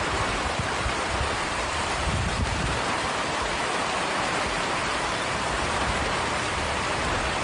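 Heavy rain falling on a street and pavement: a steady, dense hiss, with a brief low rumble about two seconds in.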